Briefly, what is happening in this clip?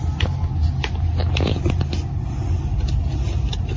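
Hamster gnawing at a seed stick, cracking the seeds in small, irregular crunching clicks, over a low steady hum.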